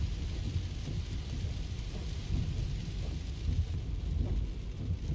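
Heavy rain hitting a car's windshield and body on a wet highway, heard from inside the cabin: a steady hiss of rain over a dense low road-and-tyre rumble.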